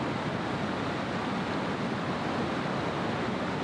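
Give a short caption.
Rushing mountain water, a steady, even rush with no breaks.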